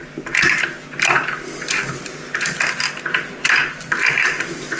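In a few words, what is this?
engine parts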